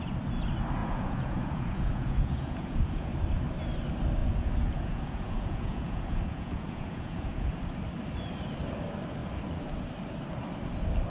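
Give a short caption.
Fishing reel being cranked to retrieve a topwater lure, with faint regular ticking over the low noise of calm water and open air.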